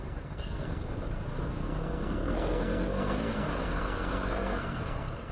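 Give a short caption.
Motorcycle engine running as the bike rolls slowly over a rough road, with a rumble of wind on the microphone.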